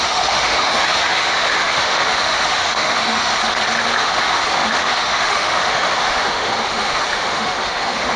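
Mrigal carp steaks sizzling in hot oil in a metal karahi, a steady loud hiss with fine crackling, as more pieces are laid in the oil one after another.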